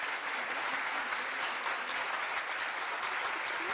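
A crowd applauding: dense, steady clapping.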